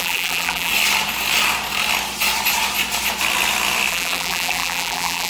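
Handheld battery milk frother whirring steadily in a glass mug of almond milk.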